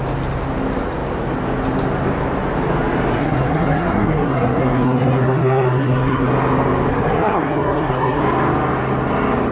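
Steady outdoor hum of distant motor traffic, with a low engine drone that swells gradually from about three seconds in and eases slightly near the end.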